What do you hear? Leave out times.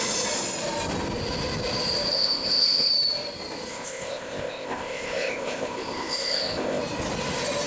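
Freight cars of a mixed freight train rolling past at close range: a steady rumble and clatter of steel wheels on rail.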